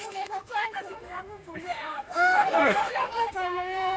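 Several people talking over one another in casual chatter, with a laugh near the end.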